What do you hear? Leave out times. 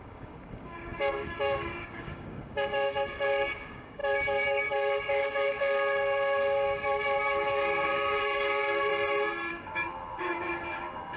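Several vehicle horns honking together in a multi-tone chord: a few short toots.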